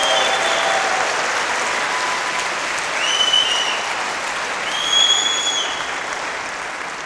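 Audience applauding, the clapping slowly fading toward the end, with a few short high-pitched tones over it near the start, about three seconds in and about five seconds in.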